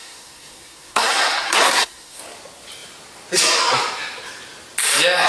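A ping-pong ball shot at plastic cups: a sharp click about a second in, then loud breathy exclamations and shouts from the players, rising again near the end.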